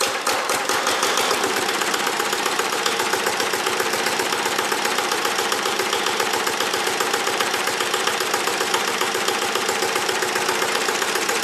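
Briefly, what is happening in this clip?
Small diesel engine driving a concrete mixer through a belt, running with a fast even beat.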